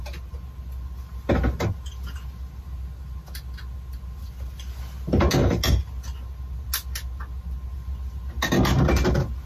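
Candle jars being handled on a wall shelf: three short bouts of knocking and clinking, about one and a half seconds in, around five and a half seconds in and near the end, over a faint steady hum.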